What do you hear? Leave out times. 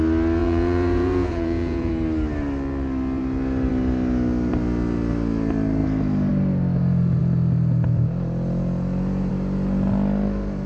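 1993 Suzuki GS500E's parallel-twin engine running through a Takkoni slip-on exhaust with a dB-killer insert, heard onboard while riding. The revs climb under acceleration and fall away off the throttle, several times over.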